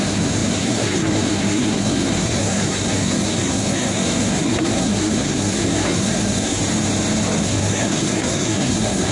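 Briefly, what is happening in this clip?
Hydraulic power unit running steadily while driving a swing clamp cylinder through repeated clamp and unclamp cycles.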